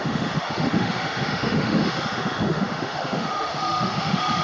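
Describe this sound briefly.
An Airbus A320neo's CFM LEAP-1A turbofans running at low taxi thrust as the jet turns on the runway, a steady jet rush with a fluctuating low rumble.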